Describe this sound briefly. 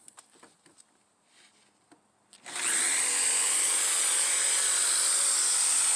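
Corded Ridgid jigsaw cutting a curve in plywood.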